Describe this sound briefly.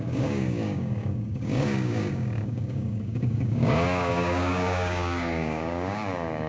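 Drag-racing motorcycle engines revving hard, their pitch climbing again and again.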